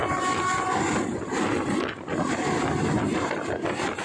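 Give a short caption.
Train No. 257 running along the track: a steady, continuous rumble and rattle of the train in motion.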